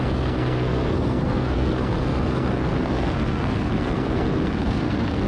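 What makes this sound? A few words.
dragster engine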